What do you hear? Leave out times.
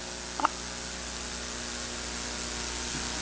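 Steady electrical mains hum from a microphone and sound system, a stack of even tones that grows slightly louder.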